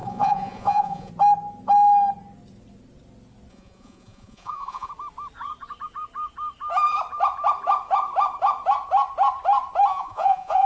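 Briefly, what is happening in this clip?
Zebra dove (a Thai-bred 'Bangkok' perkutut) singing: four bouts of rapid staccato cooing notes, each opening with a short held note, with brief pauses between the bouts.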